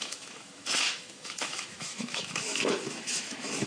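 A sheet of paper being handled and folded, rustling in short bursts, loudest about a second in and again near three seconds, as a crease is pressed down with the fingers.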